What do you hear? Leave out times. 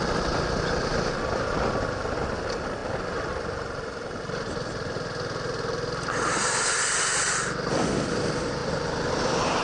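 Suzuki Gixxer single-cylinder motorcycle engine running steadily while riding, with wind rumble on the helmet-camera microphone.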